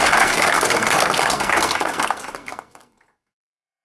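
A class audience applauding, the clapping thinning out and stopping about three seconds in.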